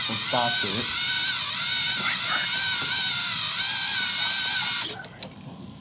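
Small electric motors of a VEX robot whining under load, the pitch wavering up and down, then cutting off suddenly about five seconds in as the claw finishes its move.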